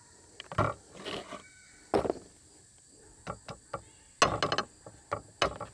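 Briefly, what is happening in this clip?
Scattered metallic clicks and knocks from a folded Chiappa Little Badger single-shot .22 rifle and its wire-frame stock as it is handled and set down on a wooden bench.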